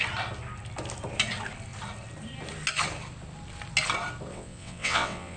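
Metal spatula stirring and scraping a thin white flour mixture in an aluminium wok, with about five strokes roughly a second apart.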